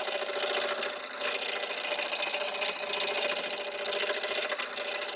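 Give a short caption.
Wood lathe running at about 850 rpm with a steady motor hum.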